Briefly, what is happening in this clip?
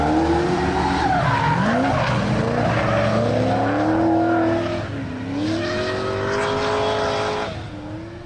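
Supercharged 6.9-litre LS3 stroker V8 of a Nissan Silvia S15 drift car revving up and down repeatedly through a drift, with tyres skidding and squealing.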